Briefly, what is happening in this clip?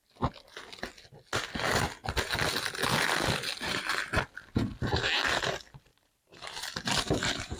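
Plastic bubble wrap crinkling and tearing in irregular bursts as it is cut with scissors and pulled off a boxed blender.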